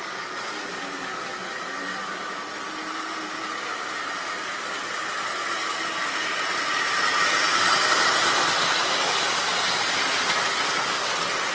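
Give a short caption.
Model railway goods train, a small tank locomotive hauling vans and tank wagons, running along the track with a steady whirr and rattle.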